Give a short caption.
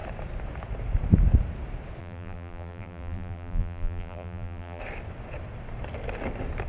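Wind buffeting the microphone with a low rumble.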